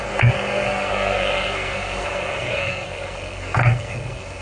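Red clay bricks knocking together as they are handled and stacked: three sharp clacks, one about half a second in and two close together near the end, the last the loudest.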